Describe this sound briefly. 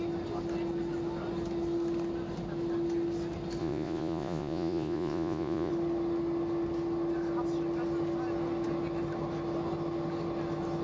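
Cabin noise of an Airbus A320-214 rolling and taxiing after landing: the CFM56 engines at idle give a steady rumble with a constant hum.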